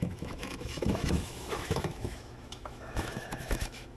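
Cardboard packaging rustling and knocking as a small box is pulled out from inside a bike's shipping carton, with a few louder knocks about a second in.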